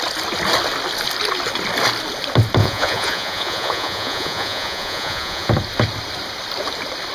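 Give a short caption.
Kayak paddle strokes dipping and splashing over the steady rush of river current.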